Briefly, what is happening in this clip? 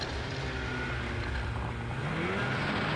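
Heavy wind buffeting the microphone over a snowmobile engine running at speed.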